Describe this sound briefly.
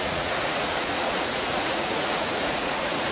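Fountain jets of water falling and splashing into a shallow pool: a steady rushing hiss that keeps on without a break.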